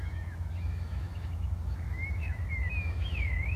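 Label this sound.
bird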